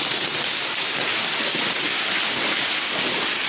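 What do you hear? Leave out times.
Water dripping and trickling from a tunnel roof: a steady, rain-like patter with a few sharper drop ticks.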